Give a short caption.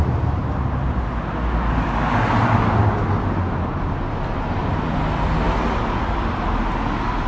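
Road traffic on a town street.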